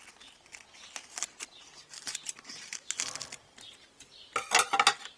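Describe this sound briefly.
Scissors snipping along the edge of fresh, crisp milk thistle leaves to cut off the spines, in a run of short irregular snips with the leaves crinkling and rustling.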